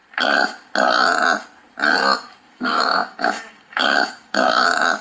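Pig grunting in a series of about eight short, separate grunts, some a little longer than others.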